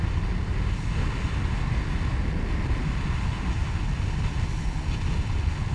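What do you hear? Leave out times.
Sport motorcycle riding along at a steady road speed, heavy wind rumble on the bike-mounted camera's microphone over the engine's steady drone.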